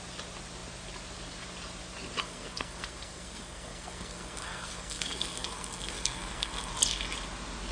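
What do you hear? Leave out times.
A person biting and chewing a fried chicken leg, close to the microphone: irregular small crunches and wet mouth clicks.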